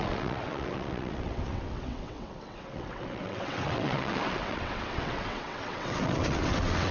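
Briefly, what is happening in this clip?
Small waves breaking and washing up a sandy beach, with wind buffeting the microphone.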